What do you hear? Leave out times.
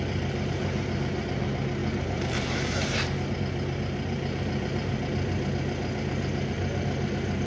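A truck's engine idling steadily, with low voices talking.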